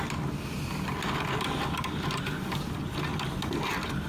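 Plastic wheels of a Transformers Optimus Prime toy truck rolling and being shifted over a ridged plastic display base: a steady low rumble with scattered small clicks of hard plastic.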